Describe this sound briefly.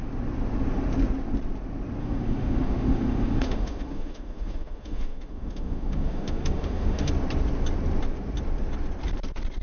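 Inside the cab of a 2003 Ford F-250 Super Duty under way.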